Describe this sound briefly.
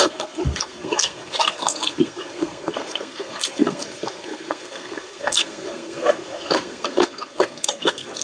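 Close-miked eating by hand: wet chewing and mouth clicks mixed with fingers squishing rice and curry gravy on a plate and pulling meat off a chicken leg, a dense run of irregular sharp clicks and smacks.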